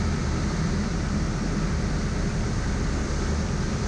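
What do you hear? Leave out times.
Single-engine propeller aircraft's engine and propeller running steadily with airflow noise, heard from inside the cockpit, on final approach through touchdown.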